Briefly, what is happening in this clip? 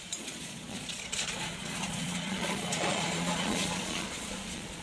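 Motorcycle clutch plates, friction and steel, clinking against each other as the stack is handled.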